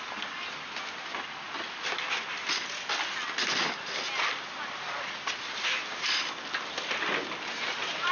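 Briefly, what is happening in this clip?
Metal clatters and knocks of a folding table's tubular steel legs being swung open and set down on pavement, a few sharp knocks scattered through, over background voices.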